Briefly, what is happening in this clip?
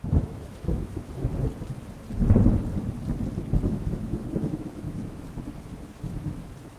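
A low drone fades away.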